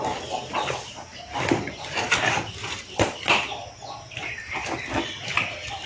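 Scattered short animal calls mixed with handling noises; the loudest sounds are two sharp knocks in quick succession about three seconds in.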